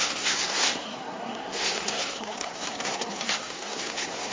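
Thin plastic clothing bag crinkling and rustling as hands handle it and pull its sealed flap open, with a short lull about a second in.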